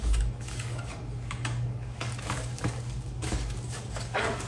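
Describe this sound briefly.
A cloth wiping a glass container, with light rustles and small handling clicks and taps scattered through, over a steady low hum.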